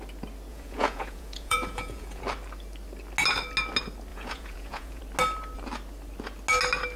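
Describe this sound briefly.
Metal spoon clinking against a glass bowl, several taps ringing on briefly, mixed with close chewing of a mouthful of food.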